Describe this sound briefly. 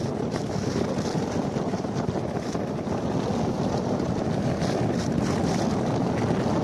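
A sled sliding down a packed snow trail: a steady scraping hiss of the sled on the snow, mixed with wind rushing over the microphone.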